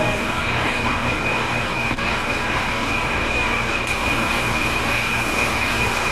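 Electric dog hair clippers running with a steady, unchanging hum.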